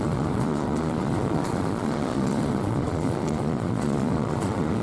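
Steady rumble of O gauge three-rail model trains running on the layout, with a low hum.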